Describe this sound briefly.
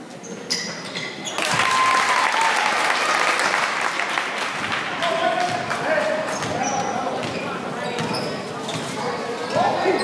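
Basketball dribbling and bouncing on a hardwood gym floor during play, amid shouting players and spectators in an echoing gymnasium.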